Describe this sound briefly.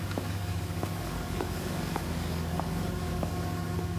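Road bike rolling over cobblestones, a continuous rattling rumble carried through the handlebar-mounted camera.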